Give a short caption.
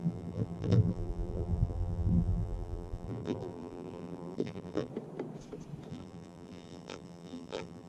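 Metal wrenches clicking and clinking against the fuel-line fitting of an aircraft engine's fuel filter as it is loosened.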